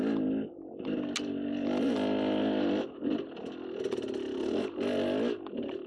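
KTM dirt bike engine revving in a series of short throttle bursts, its pitch rising and falling with each one. A single sharp click comes about a second in.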